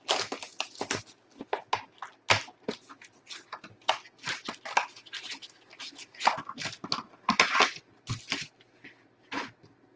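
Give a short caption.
Foil trading-card pack wrappers crinkling and tearing as the packs are handled and ripped open, in many short, irregular crackles.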